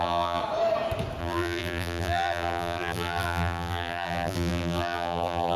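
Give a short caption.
Dodgeballs being thrown, smacking and bouncing on a hardwood gym floor, with a steady din of players and spectators shouting and calling out.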